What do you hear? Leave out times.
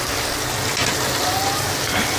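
Doughnuts frying in shallow oil in a nonstick frying pan, a gentle steady sizzle. A metal skewer taps and scrapes against the pan now and then as the doughnuts are turned and threaded onto it.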